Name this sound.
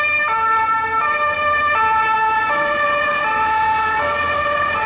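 siren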